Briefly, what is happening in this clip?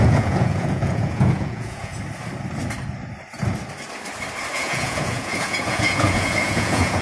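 Refuse truck with a Faun Variopress body and Zoeller rotary lifters working at the rear: engine and lifter hydraulics running while bins of mixed glass, cans and plastic are emptied into the hopper.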